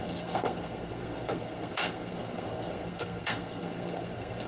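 A few light clicks and taps. The sharpest comes about two seconds in and another about a second and a half later: a raw egg being tapped on the rim of a glass mixing bowl to crack it.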